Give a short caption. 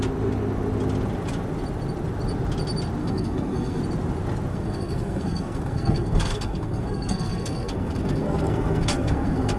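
Car driving, heard from inside the cabin: a steady engine and tyre rumble.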